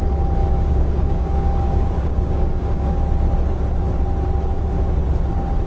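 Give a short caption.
Semi truck's diesel engine and road noise heard inside the cab while cruising at highway speed: a steady, deep drone with a faint steady whine above it.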